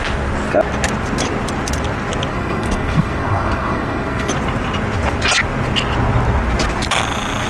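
A few isolated clicks and knocks from a socket ratchet on the handlebar clamp's allen bolts and the metal handlebar being handled, over quiet room tone; the sharpest knock comes about half a second in.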